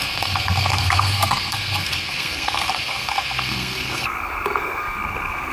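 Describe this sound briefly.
Small hand-work noises.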